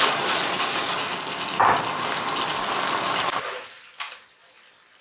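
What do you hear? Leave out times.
Chicken breasts and mushrooms in a pan sauce sizzling and bubbling in a frying pan.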